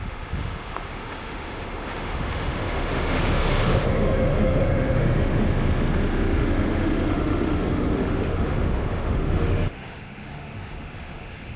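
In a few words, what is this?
engine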